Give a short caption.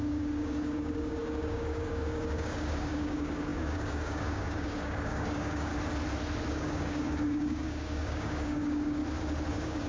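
Ultralight float gyroplane in flight: its engine and propeller drone loud and steady, holding an even pitch throughout.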